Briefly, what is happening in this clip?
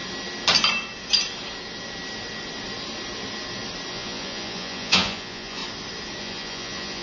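Clinks and knocks of utensils and ingredients handled against a stainless steel mixing bowl.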